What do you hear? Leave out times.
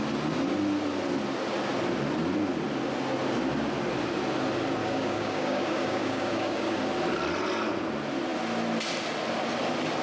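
McLaren P1's twin-turbo V8 running at low revs while the car is driven slowly, the engine note rising and falling with small throttle changes, in an underground car park.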